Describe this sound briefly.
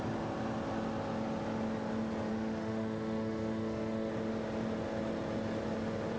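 Kitfox light aircraft's engine and propeller droning steadily in cruise, heard inside the cabin.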